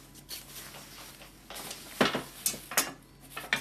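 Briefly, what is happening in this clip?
Metal canopy ribs of an Emmaljunga Mondial De Luxe pram hood clinking and scraping as they are handled and fed into the hood's fabric sleeves. The clinks are irregular.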